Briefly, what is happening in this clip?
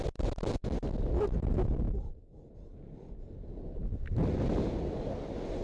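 Loud wind rushing over a helmet-mounted action camera's microphone as the jumper free-falls on a rope jump.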